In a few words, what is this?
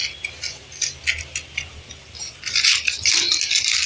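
handling noise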